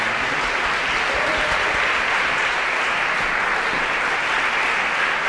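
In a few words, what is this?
audience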